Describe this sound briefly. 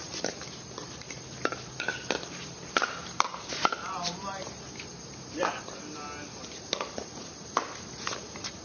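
Pickleball paddles hitting a hard plastic ball in a doubles rally.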